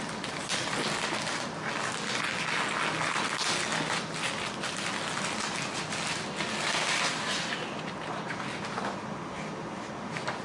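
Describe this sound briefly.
Clear plastic wrapping crinkling and crackling as it is pulled and torn open by hand, in irregular bursts.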